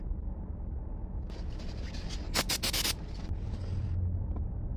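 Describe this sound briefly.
Wet cement being smoothed by hand in a foam mould: scraping and rubbing.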